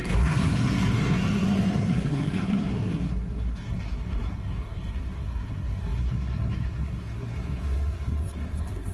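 Plymouth Duster muscle car's engine revving as the car pulls away, pitch rising and then dropping off about three seconds in. A Chevrolet Camaro's engine then runs steadily at low speed as it rolls past, cutting off suddenly near the end.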